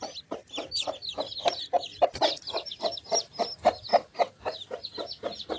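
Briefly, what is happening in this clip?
Broody mother hen clucking.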